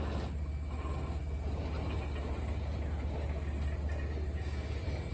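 Railroad turntable bridge rotating with riders aboard, giving a steady low mechanical rumble.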